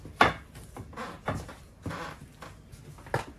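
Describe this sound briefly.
Handling noise as a heavy cement sculpture is set down onto a wooden base frame with wire mesh: a string of knocks and scrapes.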